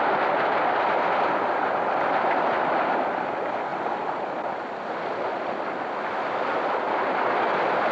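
Water pouring down a small waterfall between boulders into a pool, a steady rush of splashing water.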